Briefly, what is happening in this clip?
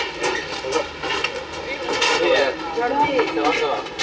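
Several people talking at the same time, overlapping voices in conversation.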